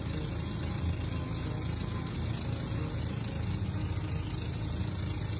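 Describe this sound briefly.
Engine of a motorised outrigger boat (bangka) running steadily while the boat is under way, a loud, even drone.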